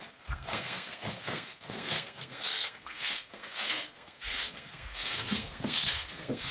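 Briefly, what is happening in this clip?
Dry twigs and brushwood being handled and stuffed into a clay hearth.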